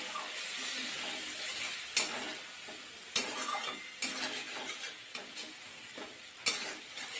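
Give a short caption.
Water splashed into a hot kadai of masala-coated potatoes sizzles while a metal spatula stirs and scrapes, knocking against the pan several times.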